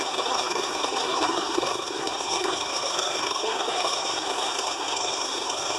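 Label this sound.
belt grinder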